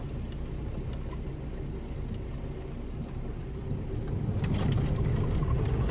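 Car engine and road noise heard from inside the cabin of a moving car, a steady low hum that grows louder about four seconds in.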